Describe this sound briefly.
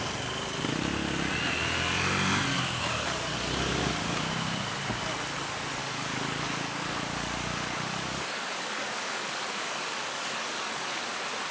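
Creek water running over rocks, a steady rushing hiss.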